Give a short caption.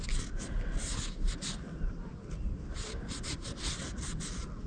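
A cleaning cloth rubbing oil onto the metal parts of a Ruger LCP Max pistol, in runs of quick scratchy strokes.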